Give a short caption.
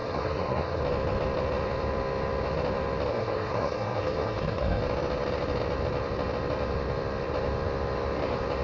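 Yamaha F1ZR's two-stroke single-cylinder engine running steadily as the moped cruises along the road, its note wavering only slightly, with wind rumble on the microphone underneath.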